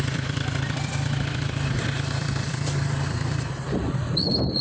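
Motorcycle engine running steadily while riding, heard from on the bike. A thin, high squeal rises over it about four and a half seconds in.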